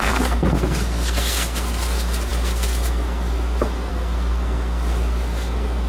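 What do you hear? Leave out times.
Steady low hum that runs throughout.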